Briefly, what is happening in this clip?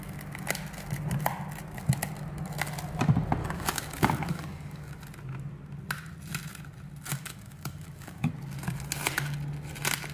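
Cracked tablet screen glass crackling and snapping in many small, irregular sharp clicks as it is pried and pulled loose from the frame by hand.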